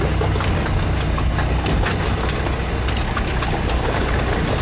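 Sherp all-terrain vehicle's diesel engine running steadily at a low pitch, heard from on board as the vehicle moves through water, with scattered sharp clicks and knocks over the engine hum.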